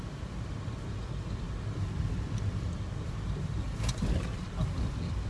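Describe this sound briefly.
Steady low rumble of a car's engine and tyres heard from inside the cabin while driving along a road.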